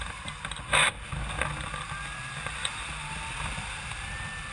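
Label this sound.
wind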